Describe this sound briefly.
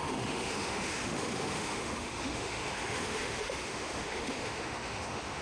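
Steady rushing of flowing water from a stream or waterfall.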